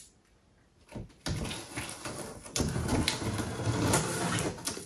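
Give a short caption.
Packing tape being slit with scissors along the top seam of a large double-corrugated cardboard box, with the cardboard flaps rustling and knocking as they are handled.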